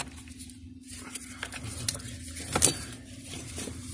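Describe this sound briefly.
Plastic wiring-harness connectors being unlatched and pulled from the under-dash fuse box.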